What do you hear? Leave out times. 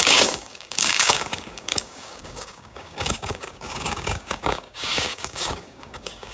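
Paper being handled: crinkling and rustling.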